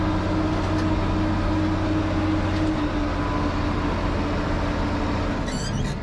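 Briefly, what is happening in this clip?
Ford TW-35 tractor's six-cylinder diesel engine running steadily while the tractor is driven, heard from inside the cab.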